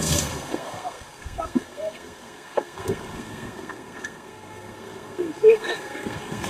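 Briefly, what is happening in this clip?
Water sloshing and splashing against a fishing boat's hull, with scattered clicks.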